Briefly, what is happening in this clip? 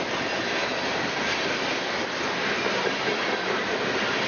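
Freight cars of a fast manifest train rolling past close by at speed: steady, loud wheel-on-rail noise.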